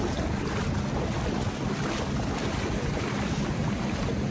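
Wind buffeting the microphone over the steady low hum of a boat's engine.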